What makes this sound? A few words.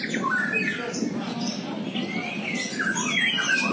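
songbird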